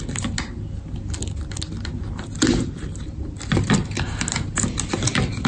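Small clicks and light rustling of tweezers and fingers working a flex ribbon cable out of a Samsung Galaxy Fold 3's hinge. One sharper click comes about two and a half seconds in, and a run of clicks follows near the end.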